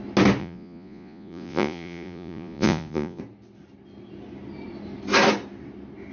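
A magnetic arrow welding holder is set down and snapped onto a steel workbench and the steel pieces on it, giving about seven sharp knocks at uneven intervals, with a longer one toward the end.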